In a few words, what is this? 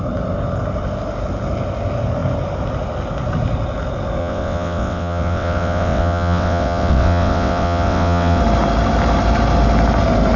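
campervan engine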